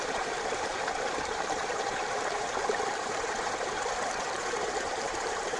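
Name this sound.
stream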